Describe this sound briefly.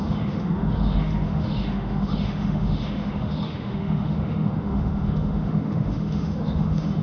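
Northern cardinal singing: repeated runs of quick whistled notes, each sliding down in pitch, several phrases with pauses between.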